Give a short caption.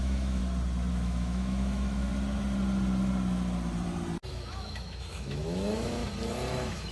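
Off-road 4x4 engines: first a steady low engine drone.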